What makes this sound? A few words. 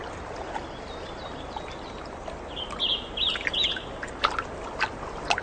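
river water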